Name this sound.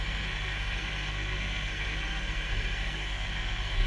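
fire engine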